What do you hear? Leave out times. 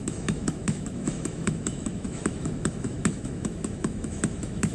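Punches landing on punch mitts.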